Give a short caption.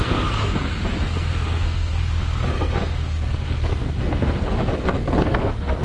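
Wind buffeting the microphone of a moving motorcycle, with the engine running underneath as a steady low rumble.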